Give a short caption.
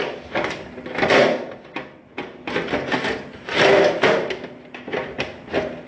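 The sheet-metal side cover of an HP EliteDesk desktop case being slid along the chassis and pushed back and forth: several scraping slides.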